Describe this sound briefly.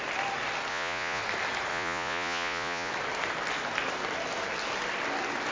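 An audience applauding, a dense, steady clatter of many hands clapping that holds at an even level.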